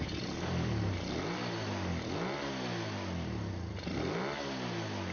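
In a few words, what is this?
motorcycle engine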